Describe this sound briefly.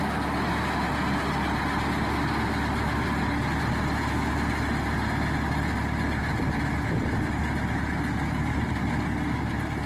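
Massey Ferguson MF 260 tractor's turbocharged diesel engine running under load as its front-mounted reaper cuts standing wheat.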